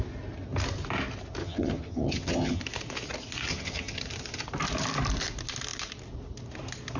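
Foil trading card pack crinkling and tearing as it is pulled open by hand, in irregular crackles.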